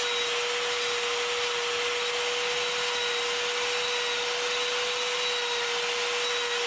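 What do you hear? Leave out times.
Handheld rotary carving tool fitted with a coarse green Saburrtooth flame burr, running at high speed and grinding into poplar wood. It is a steady whine at one unchanging pitch over a constant hiss.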